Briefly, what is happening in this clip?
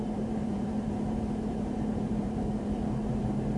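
Steady low hum of an idling patrol car, heard through the dashcam mounted inside it.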